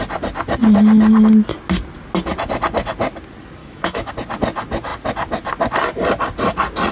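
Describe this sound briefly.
A coin-shaped scratcher rubbing the silver coating off a paper scratch card in runs of fast scraping strokes, with short pauses between runs.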